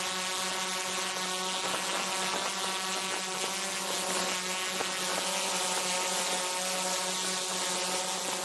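Quadcopter drone's electric motors and propellers running steadily while it hovers: a constant buzzing whine over a steady hiss, heard close up from a camera mounted just beneath the propellers.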